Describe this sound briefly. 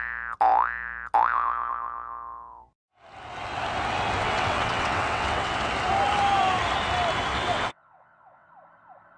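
An emergency vehicle's rapidly warbling siren passing by.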